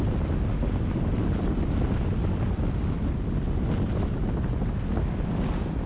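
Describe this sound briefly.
Steady wind noise buffeting the microphone of a camera on a moving car, over a low, even rumble of the car driving along the road.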